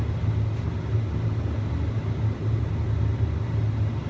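A covered clay pot of soup boiling hard on the stove, making a steady, uneven low rumble.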